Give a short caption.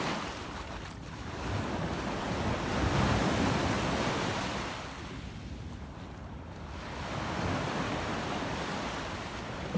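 Small sea waves breaking and washing up a sandy shore.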